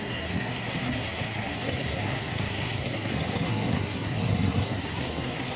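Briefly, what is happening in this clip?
Steady low hum of vehicle engines and traffic, an idling rumble that shifts slightly in pitch now and then.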